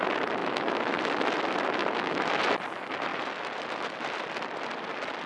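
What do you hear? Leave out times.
Steady rushing wind and road noise picked up by a camera moving along with the riders, with a few faint crackles.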